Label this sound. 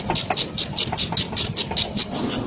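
ratchet wrench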